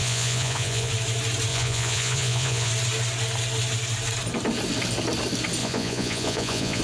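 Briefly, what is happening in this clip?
Small electric motor of a miniature model cement mixer running with a steady low hum under a constant hiss.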